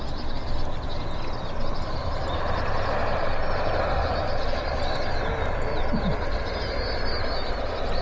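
Small birds chirping and twittering over a steady outdoor rumble, with a rushing noise that swells through the middle and fades again near the end.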